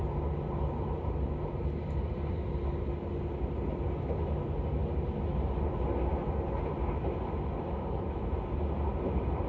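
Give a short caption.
Steady running noise of a passenger train heard from inside the carriage: a low rumble of wheels on rails under an even hum.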